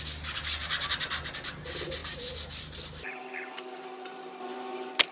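1000-grit sandpaper rubbed by hand in quick back-and-forth strokes over the painted steel fuel tank, scuffing the dry enamel between coats. The sanding stops about two and a half seconds in, and a steady hum with several tones and one sharp click follow.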